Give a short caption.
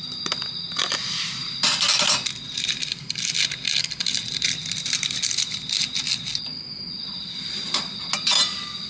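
Stainless-steel camp cookware clinking: a pot lid set down with a ringing clink as it starts.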